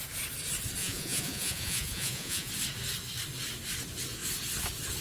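A 220-grit sanding sponge rubbed by hand in repeated back-and-forth strokes over a painted cabinet door, a steady scratchy rubbing: scuff-sanding to prepare the door for the next coat of paint.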